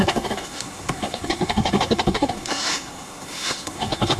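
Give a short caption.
A coin scratching the latex coating off a paper scratch-off lottery ticket, in about five spells of quick back-and-forth scraping strokes. Short breathy puffs fall between some of the spells.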